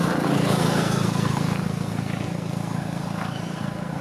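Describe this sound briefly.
A motor vehicle passing.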